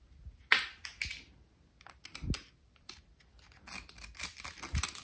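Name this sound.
screwdriver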